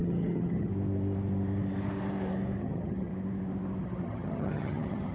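A steady low motor or engine hum that slowly fades, with light background noise.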